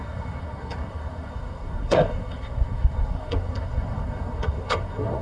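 A sharp knock about one and a half seconds in, then a string of light clicks and taps as hands work at the front of the pickup's closed hood and its latch.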